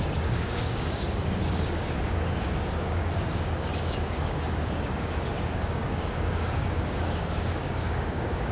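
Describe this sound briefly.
Outdoor ambience: a steady low rumble with faint, scattered high chirps of small birds.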